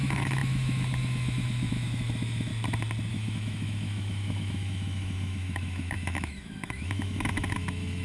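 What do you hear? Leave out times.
Motorcycle engine at speed, heard from the rider's position over wind rush.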